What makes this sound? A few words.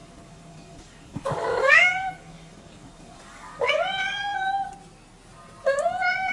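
cat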